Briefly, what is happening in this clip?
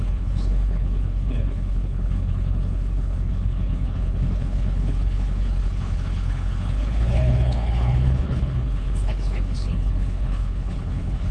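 Pickup truck's engine running steadily, heard as a low hum from inside the cab.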